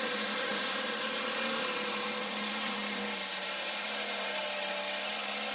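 John Deere pulling tractor's diesel engine running flat out under load as it drags a weight-transfer sled: a loud, steady, high-pitched drone that rises slightly near the end.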